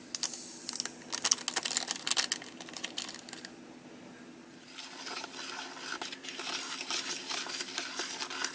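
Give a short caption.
Foil-lined candy-kit powder sachet crinkling as it is handled and emptied. This is followed, after a short pause, by a plastic spoon stirring and scraping powder into liquid in a plastic tray, in quick, continuous strokes as the mixture thickens into a paste.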